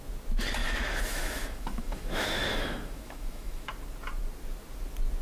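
A person breathing out twice, a sigh, at low level. A few faint clicks of plastic model parts being handled follow near the end.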